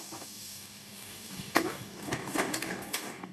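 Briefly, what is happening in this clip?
Metal tools clinking, tapping and knocking against metal parts, with a quick run of even clicks and stretches of hissing scraping, over a steady hum.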